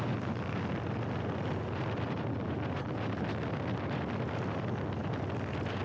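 Wind buffeting the phone's microphone over a low, steady rumble of idling motorcycle engines.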